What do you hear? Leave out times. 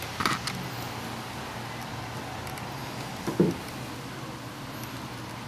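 A few soft knocks and thumps from a kitten moving and jumping about on and off a printer.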